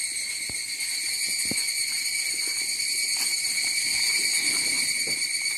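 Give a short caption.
Cicadas buzzing in a steady, high-pitched chorus.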